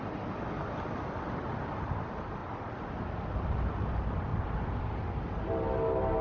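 An approaching NJ Transit train's steady low rumble, mixed with wind. Near the end, the locomotive's air horn sounds one multi-note chord for about a second and a half.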